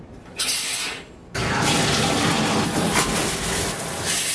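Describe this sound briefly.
Shower being turned on.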